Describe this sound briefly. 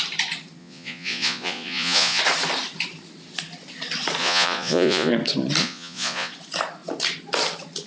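Paper rustling and shuffling as sheets and booklets are handled on a table, a string of short scratchy rustles coming and going throughout.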